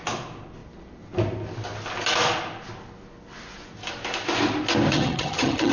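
Metal battery box on an electric snowmobile being opened by hand: clicks and knocks from the latches and lid, with a loud clank about two seconds in, then a clatter of knocks near the end as the lid is lifted.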